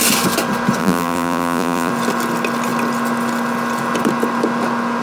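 A spoon stirring thick chili in a slow cooker's crock: soft wet patter and scraping with scattered small clicks, and one sharp knock of the spoon against the crock about three and a half seconds in, over a faint steady hum.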